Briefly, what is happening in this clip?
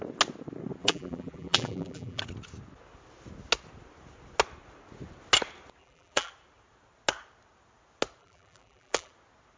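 Hatchet strikes splitting kindling on a wooden chopping block.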